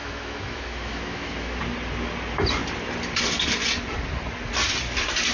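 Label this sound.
clatter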